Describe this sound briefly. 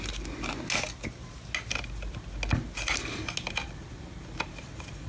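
Hard plastic parts of a Power Rangers Dino Fury zord toy clicking and clacking as they are handled and fitted together by hand: scattered, irregular clicks.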